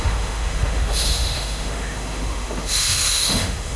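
Miniature steam locomotive moving slowly on its track: a steady low rumble, with puffs of hissing steam about every second and a half.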